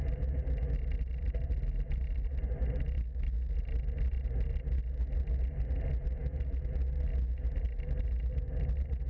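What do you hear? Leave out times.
Wind buffeting the microphone of a handlebar-mounted camera on a road bike in motion: a loud, steady low rumble that barely changes.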